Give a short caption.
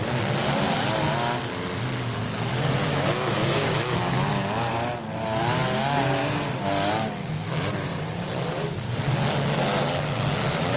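Several compact demolition derby cars' engines revving hard at once, their pitches rising and falling as they push through the mud.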